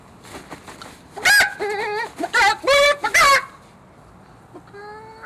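A man imitating a chicken with his voice: a run of loud squawking clucks with a wavering pitch about one and a half seconds in, then one quieter, drawn-out cluck near the end.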